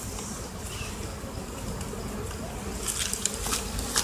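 Honeybees buzzing faintly around a hive box that has been opened and is being handled, with a few light clicks near the end.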